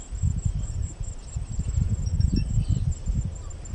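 Insects trilling in a steady, high-pitched, finely pulsed buzz, over a faint irregular low rumble.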